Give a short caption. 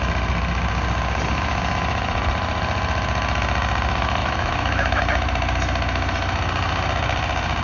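A steady engine or motor running at an even idle throughout, a continuous low rumble with a fast, even pulse.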